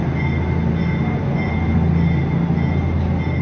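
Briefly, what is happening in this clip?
Yellow NYC subway work train rolling out of the station past the platform: a steady rumble with a low hum and a thin high tone that pulse in a regular rhythm.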